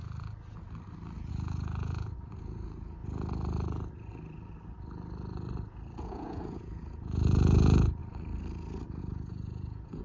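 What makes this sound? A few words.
cat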